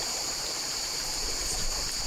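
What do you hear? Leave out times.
Evening poolside ambience: a steady high insect chorus, with water trickling over the edge of an infinity pool.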